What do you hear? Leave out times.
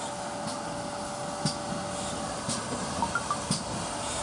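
GWR 5205-class 2-8-0 tank engine no 5239 Goliath running slowly past on its own, with a steady hiss of steam and sharp irregular clicks and knocks from its wheels and motion over the track, growing a little louder as it comes close.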